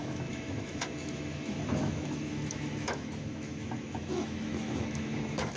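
Several light clicks and taps, spread unevenly, over a steady low hum: handling noise while working at the boot latch and its release cable.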